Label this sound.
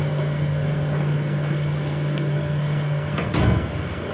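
refrigerator door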